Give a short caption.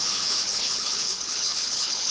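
Electric toy trains running on three-rail tinplate track: a steady high whirring of motors and wheels, with a fast, fine clicking throughout.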